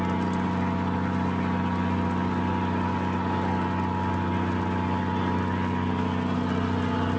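Fishing trawler's inboard engine running at a steady pitch, a constant low drone.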